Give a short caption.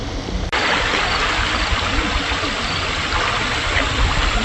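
Stream water flowing steadily.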